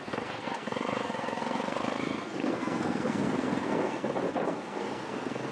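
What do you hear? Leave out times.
Street traffic heard from a moving vehicle: motorcycle-type engines running, with long held engine tones that rise and fall slowly as speed changes, and voices at times.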